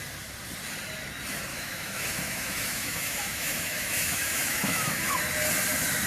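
Steam tank locomotive moving slowly, steam hissing from its open cylinder drain cocks, the hiss growing louder as the engine draws closer.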